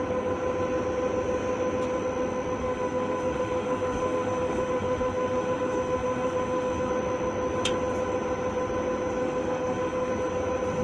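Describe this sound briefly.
CNC lathe turning a metal shaft: the spindle and chuck run steadily with a constant whine over machine noise, and a few sharp clicks come through.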